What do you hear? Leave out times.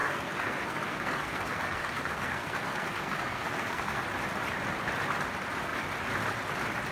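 Hail and heavy rain falling on a paved courtyard, grass and plants: a loud, dense, steady hiss of countless small impacts, without let-up.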